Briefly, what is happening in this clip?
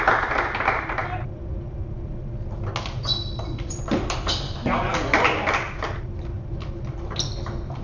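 Table tennis rallies.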